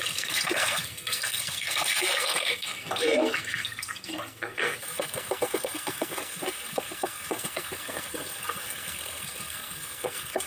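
Tap water running over winged beans as they are rubbed clean by hand. After an abrupt cut, a kitchen knife chops them on a wooden cutting board in quick, regular strokes, about four a second, pausing for a couple of seconds before resuming near the end.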